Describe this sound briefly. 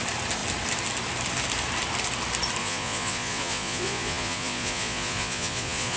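HO scale model freight cars rolling along the track: a steady crackling hiss dotted with fine clicks of the small metal wheels on the rails.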